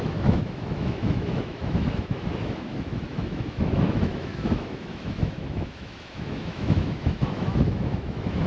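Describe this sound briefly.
Strong, gusty wind buffeting the microphone: a loud rush that surges and drops with each gust.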